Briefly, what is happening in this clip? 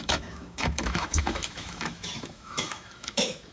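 Keys jangling and a run of sharp metal clicks as a key is worked into a door's deadbolt and turned. A few more clicks follow as the lever latch releases and the door opens.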